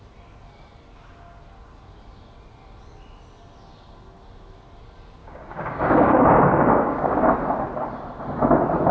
thunder approaches, it starts to rain.
(Sony PCM D50)